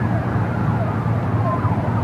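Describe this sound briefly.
An emergency-vehicle siren wailing.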